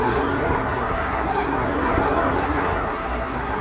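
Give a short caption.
Steady rumble and hiss of distant road traffic.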